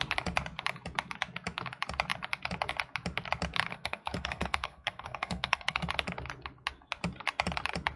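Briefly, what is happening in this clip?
Fast continuous typing on a Tester 68 mechanical keyboard with lubed Akko Rose Red linear switches and tape and foam mods: a dense run of rapid keystrokes.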